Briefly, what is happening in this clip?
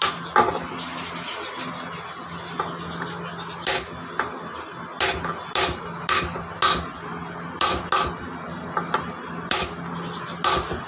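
Hammer striking a chisel on the stone face of a flour-mill millstone, cutting its grinding grooves.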